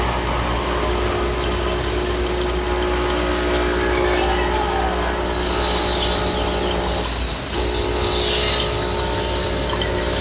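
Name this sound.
coffee machine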